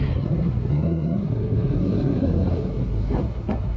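Yamaha MT-07's parallel-twin engine running at low speed, its pitch rising and falling a little as the throttle is worked. Two sharp knocks come near the end.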